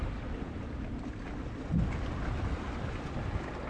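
Wind rumbling on the microphone over water washing against a boat hull, with a single low thump about two seconds in.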